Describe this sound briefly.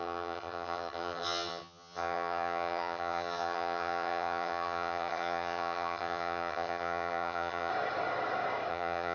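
Diesel engines of a tipper truck and a bulldozer droning steadily, the pitch shifting a little as they work.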